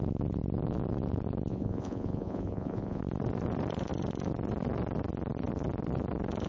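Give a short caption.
Very loud car-audio bass from a wall of ten Sundown Audio Team NEO 18-inch subwoofers on Dynamic Audio DA-7000.1 amplifiers, playing a bass drop. It comes through as a dense, steady low rumble that swamps the microphone.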